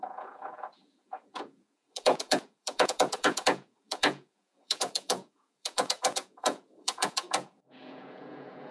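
Small magnetic balls clicking as strips of them snap onto a wall built of magnet balls: clusters of sharp clicks from about two and a half to seven and a half seconds in, after a soft rattle of balls being handled. Near the end, a steady softer scrape.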